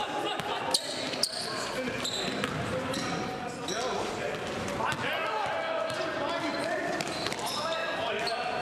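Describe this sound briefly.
Basketball game in a gym: a ball bouncing on the floor, short knocks, and players' voices calling out, all echoing in the large hall.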